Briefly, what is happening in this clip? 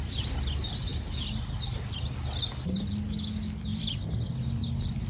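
Small birds chirping continuously in quick, high, falling notes.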